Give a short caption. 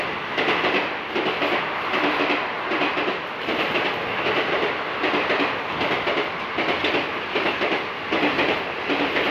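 Indian Railways express train passing through a station at speed. Its locomotive sounds two horn blasts.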